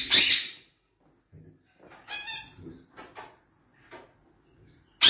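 Pet parrots calling: two loud, shrill calls at the start, a shorter, more tuneful call about two seconds in followed by a few faint clicks, and another loud, shrill call near the end.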